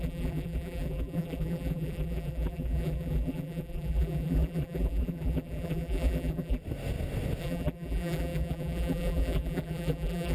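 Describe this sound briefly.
Wind buffeting a tank-mounted action camera's microphone on a BMW K1600GTL at road speed, a steady low rush, with the motorcycle's inline-six engine running underneath.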